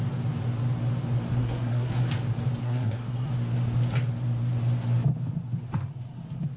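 Steady low machine hum, with a few short knocks and clatters as a plastic water bottle is fetched from under the counter and set down.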